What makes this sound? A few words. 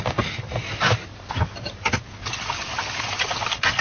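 cookware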